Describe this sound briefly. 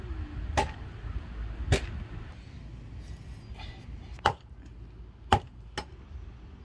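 Dry wood cracking and snapping.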